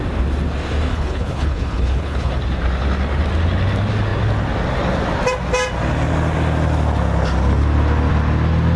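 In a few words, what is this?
freight train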